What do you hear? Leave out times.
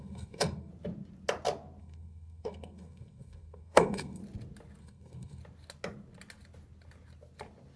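Irregular clicks, taps and light knocks of hands and tools working on the furnace's draft inducer, pulling off hoses and wire connectors, with a faint steady low hum underneath.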